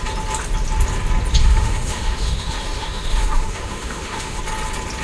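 Steady rain falling on grass and trees, a continuous hiss with many scattered drop ticks.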